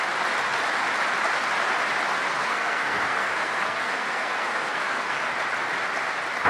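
Audience applauding steadily, growing a little louder shortly before the end.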